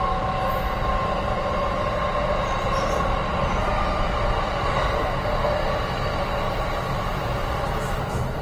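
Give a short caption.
Running noise heard inside the cabin of a JR East E235-1000 series Green Car travelling between stations: a steady rumble of wheels on rail, with a few faint steady tones laid over it.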